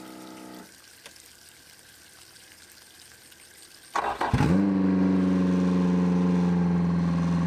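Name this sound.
outboard motor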